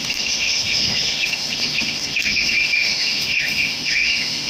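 Insects chirring steadily in the background, a high pulsing trill, with a couple of faint clicks.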